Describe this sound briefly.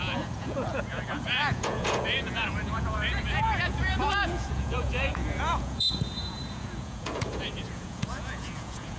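Distant shouts and calls of soccer players on the field.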